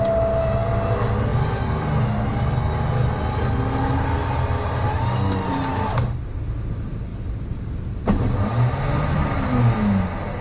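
Car engine running under load with the revs rising and falling as one car takes up a tow strap to pull the other. A sharp click about seven and a half seconds in.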